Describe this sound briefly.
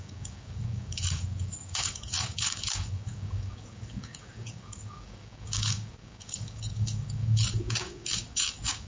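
Plastic 3D-printed mechanical counter clicking as its digit wheels are turned by hand: a few quick clicks, a single one.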